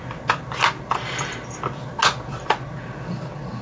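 A handful of light clicks and taps, the loudest about two seconds in, from plastic stamping supplies being handled and set down on a tabletop.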